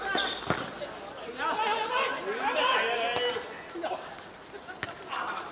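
Football players calling out to each other on the pitch, with two sharp thuds of the ball being kicked, one about half a second in and another about four and a half seconds in.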